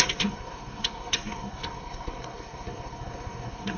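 Gorton 9-J milling machine's electric drive running on VFDs fed from a rotary phase converter: a steady electric hum of several held tones over a fast, low ticking pulse, with a few light clicks scattered through it.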